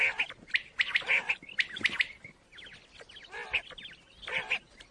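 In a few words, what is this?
quail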